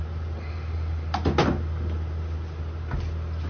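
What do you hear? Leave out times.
A frying pan being handled on a gas hob: a few sharp knocks of the metal pan against the burner grate.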